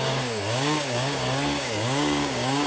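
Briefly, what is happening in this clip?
Two-stroke petrol chainsaw cutting logs for firewood. The engine revs up and drops back again and again as the chain bites into the wood, and falls back a few times to a lower idle between cuts.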